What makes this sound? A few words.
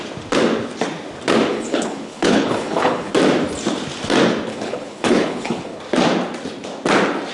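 thuds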